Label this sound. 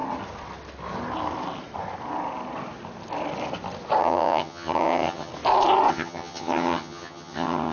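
dog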